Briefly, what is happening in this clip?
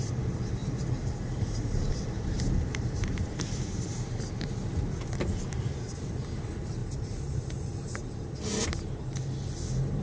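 Car interior while driving: steady low engine and road rumble, with scattered small clicks and a short swell of hiss late on.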